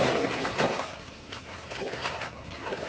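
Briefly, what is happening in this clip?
Water splashing and sloshing as a catfish thrashes and is grabbed by hand in shallow water.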